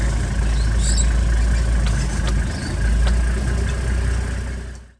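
Safari game-drive vehicle's engine running as it drives along a grassland track, a steady low rumble with a few faint rattling ticks, fading out about five seconds in.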